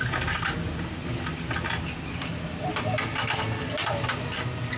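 Irregular sharp metallic clicks and clinks of a wrench on the rear axle and chain-adjuster nuts of a motorcycle as the rear wheel is being secured.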